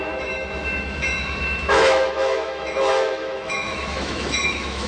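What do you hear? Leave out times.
Passenger train horn blown over and over as the train approaches, in a run of long and short blasts with uneven gaps.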